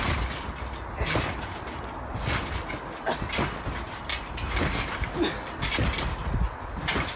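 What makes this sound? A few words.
trampoline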